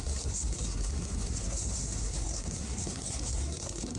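Small boat's outboard motor idling, a steady low rumble.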